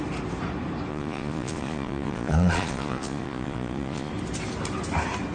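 Golden retriever gives one short, loud bark about two and a half seconds in, followed by a couple of fainter yips near the end, as a puppy and an adult dog play.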